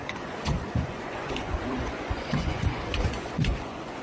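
Scattered thumps and knocks on a boat deck as red salmon are picked out of a dip net and dropped onto the deck, over a steady rushing background. The hardest knocks come near the end.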